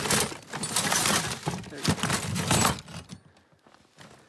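Steel traps and chains jangling and clattering against each other as they are rummaged through in a tote, dying down after about three seconds.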